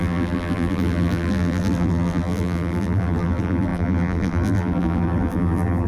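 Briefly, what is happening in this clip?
Fiat Palio Weekend driving at a steady pace, heard from inside the cabin: a steady low rumble of engine and tyre noise on the road.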